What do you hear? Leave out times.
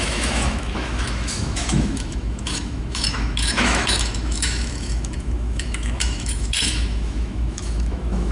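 Scattered small metallic clicks, taps and light scrapes from hand-threading a Juki MO-6700DA serger, thread and tools worked through its guides.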